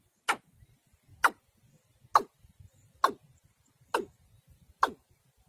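Watercock (cúm núm) calling: a regular series of short, quickly falling notes, seven of them at about one a second.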